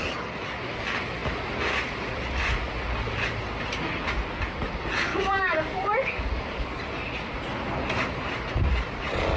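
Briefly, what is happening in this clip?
Thumps and rattles of a backyard trampoline and a basketball as the ball is bounced and shot at a trampoline-mounted hoop.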